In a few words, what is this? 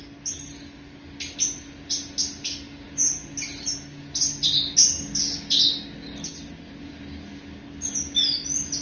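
songbird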